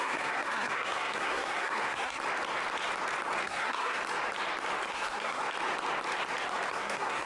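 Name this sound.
applause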